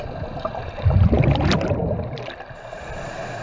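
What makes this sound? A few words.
water splash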